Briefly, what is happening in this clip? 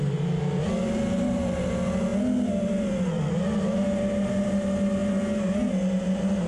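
A 5-inch FPV racing quadcopter's brushless motors and three-blade props buzz in flight, heard close from its onboard camera. The pitch rises and falls with the throttle.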